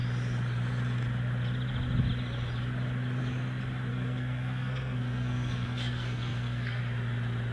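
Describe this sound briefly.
An engine or motor-driven machine runs at a steady speed with a constant low hum.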